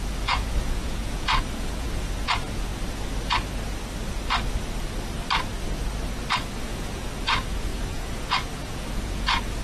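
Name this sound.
clock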